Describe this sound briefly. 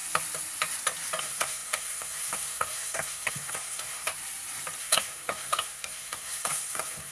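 Chopped tomatoes sizzling in oil in a metal wok while a wooden spatula stirs them.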